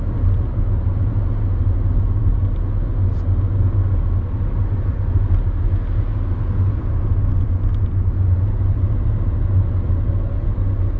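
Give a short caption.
Steady low road and engine rumble inside a moving car's cabin.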